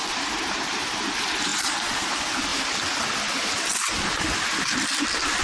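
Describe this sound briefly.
A faint steady hiss.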